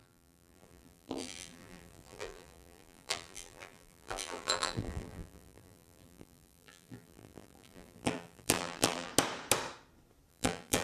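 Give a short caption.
Small hammer tapping a pin punch to drive the trigger pin out of a Glock 20 Gen4's polymer frame.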